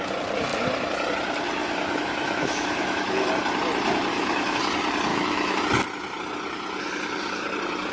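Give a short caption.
A large engine idling steadily, growing louder as it is approached, with voices in the background.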